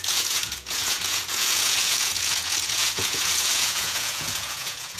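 Toy packaging being torn open and crumpled by hand: a dense run of crinkling and ripping.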